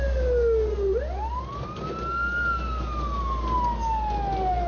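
Fire truck siren heard from inside the cab, wailing in a slow cycle. Its pitch falls slowly, sweeps quickly up about a second in, then falls slowly again. A low rumble sits under the first couple of seconds.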